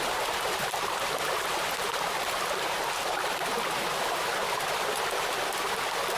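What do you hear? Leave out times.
Steady heavy rain falling on a hard wet surface, an even hiss dotted with many separate drop impacts.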